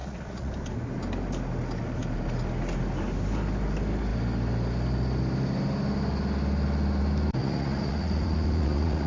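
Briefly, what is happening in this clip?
Camper van engine running and road noise heard from inside the cab while driving through town.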